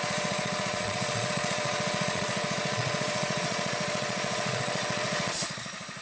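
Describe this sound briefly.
Machine engine running steadily with a fast, even pulse, likely the engine that drives the fish-feed extruder.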